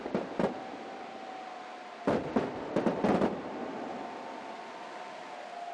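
Fireworks display: aerial shells bursting with sharp bangs, three in the first second and a quick cluster of about five some two and a half seconds in, then a steady hiss and crackle that slowly fades.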